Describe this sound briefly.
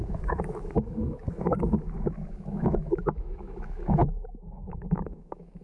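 Muffled underwater sound from an action camera held below the sea surface: a low rumble of moving water with many small clicks and knocks against the housing.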